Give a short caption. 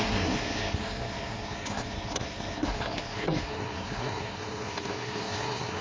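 Steady rush of wind and water from a sailing yacht under way.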